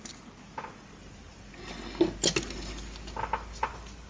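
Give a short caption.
Scattered light clicks and clinks of small plastic headphone headband parts and metal flush cutters being handled and set down on a silicone repair mat.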